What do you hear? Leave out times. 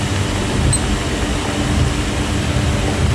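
Large pot of water at a full rolling boil on an induction hob: a steady, churning low bubbling over the even hum of the hob's cooling fan.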